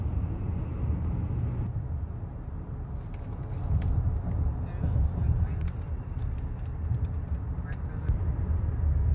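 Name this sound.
car interior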